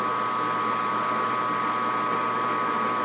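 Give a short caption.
A few handling clicks and knocks.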